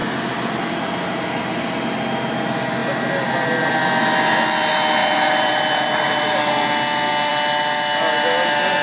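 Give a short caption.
Radio-controlled helicopter in flight: a continuous whine of rotor and drivetrain made of several steady tones.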